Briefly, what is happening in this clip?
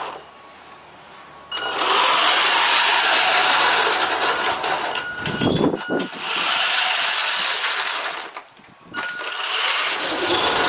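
Homemade 1/6-scale RC truck's motor and 3D-printed gearboxes whirring as it drives, in three spells with short pauses between. A couple of low knocks come from the drivetrain and wheels.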